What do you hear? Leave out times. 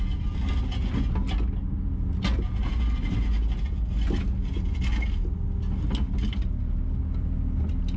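JCB 3-tonne mini excavator's diesel engine running steadily under load, heard from inside the cab. Its hydraulics work the boom and bucket.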